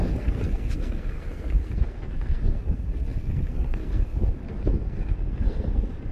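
Mountain bike descending a dirt forest trail at speed: wind buffeting the microphone over a constant low rumble, with the tyres, suspension and frame knocking and rattling over roots and rocks.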